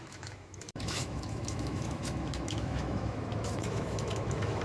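Hospital room background: a steady low hum with scattered light clicks and rustles of handling.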